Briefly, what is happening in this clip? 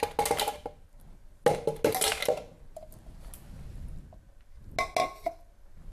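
Ice cubes tipped from a cup into a tall glass jar of fruit juice, clattering and clinking against the glass in two pours.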